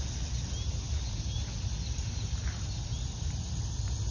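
Outdoor summer ambience: a steady high chorus of crickets and other insects over a low, even rumble.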